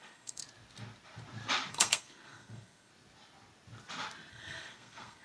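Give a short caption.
Costume jewelry clinking and rattling as a hand sorts through a heap of metal chains, beads and earrings.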